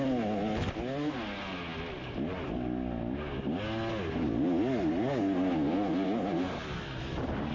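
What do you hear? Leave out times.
2024 KTM 300 XC two-stroke single-cylinder dirt bike engine ridden on a tight trail, revving up and down over and over as the throttle is opened and closed.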